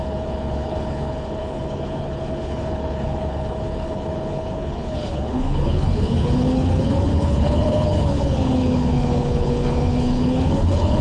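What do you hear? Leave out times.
MAN Lion's City G articulated CNG bus idling with a steady whine.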